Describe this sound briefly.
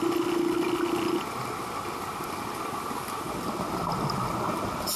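Underwater sound on a scuba dive: steady hiss with a low hum that comes and goes.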